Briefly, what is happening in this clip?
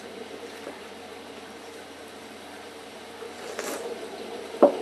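A man drinking from a coffee mug.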